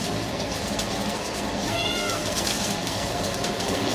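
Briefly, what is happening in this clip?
Domestic cat meowing repeatedly, begging for food.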